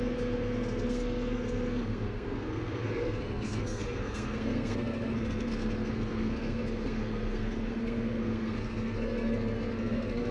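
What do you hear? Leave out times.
Case tractor's diesel engine running steadily, heard from inside the cab, with light rattles.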